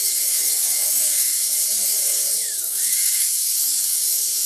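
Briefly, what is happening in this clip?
Angle grinder running at speed against a small mild-steel bracket, grinding its weld bead: a steady high whine over loud grinding hiss.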